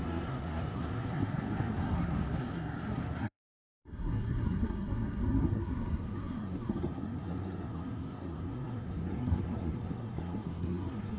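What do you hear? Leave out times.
Maxxi Bimo rice combine harvester running steadily at work in the field.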